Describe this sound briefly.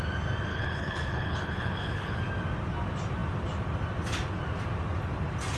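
KiHa 126 series diesel railcar running with a steady low rumble as it pulls into a station platform and stops.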